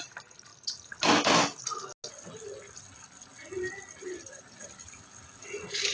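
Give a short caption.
A slotted metal spatula stirring and scraping thick spinach gravy in a steel kadai, in several wet, clattering bursts.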